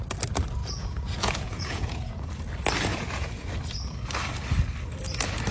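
Irregular sharp snaps and rustling of leafy vegetable stems being broken off by hand, the loudest snap about two and a half seconds in.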